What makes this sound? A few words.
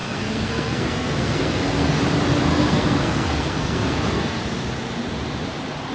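garbage truck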